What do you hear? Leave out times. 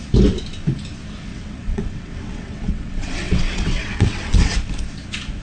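Cardboard hobby boxes of baseball cards being slid out of their case and handled.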